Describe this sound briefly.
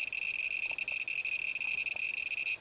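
Gamma Scout Geiger counter's clicker buzzing as a steady high-pitched tone, its clicks run together by the high count rate from a caesium-137 source reading about 50 microsieverts per hour.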